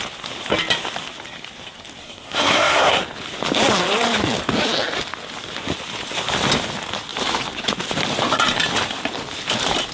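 Ripstop nylon fabric rustling and crinkling as a gear cover is pulled open and a backpack is handled, with snowshoe steps crunching in snow and a few sharp clicks.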